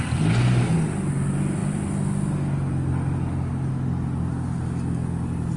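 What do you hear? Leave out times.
A motor engine running at a steady pitch.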